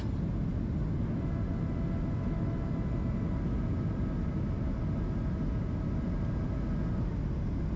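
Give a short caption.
Steady low rumble of a Boeing 737-800's CFM56-7B engines and the airflow over the airframe, heard inside the cabin at a window seat over the wing during the approach.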